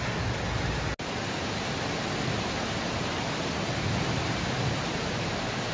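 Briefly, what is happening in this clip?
Steady rain during a thunderstorm, a continuous even hiss, with low rumbles swelling up a few times.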